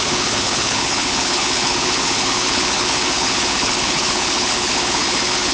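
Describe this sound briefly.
Sawmill band saw machine running steadily: a continuous engine drone with a steady high whine over it, never pausing.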